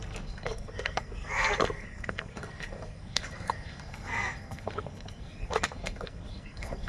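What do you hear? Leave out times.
House crows at a feeding tub.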